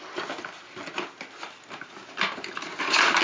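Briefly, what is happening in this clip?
A cardboard box being opened and its hollow plastic track pieces lifted out. Irregular clicks and clatters of the plastic parts knocking together, with longer stretches of cardboard scraping and rustling.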